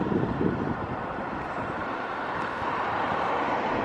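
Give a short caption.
Steady rushing noise of ocean surf breaking on the beach.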